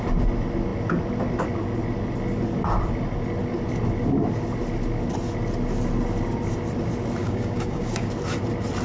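Steady hum of kitchen equipment with a few light knocks and clicks from plastic containers and food being handled at a sushi counter. One sharp click about three seconds in is the loudest sound.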